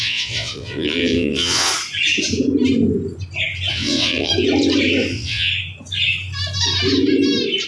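Domestic pigeons cooing over and over, about one coo a second from several birds, with quick runs of clicks from beaks pecking grain off a concrete floor.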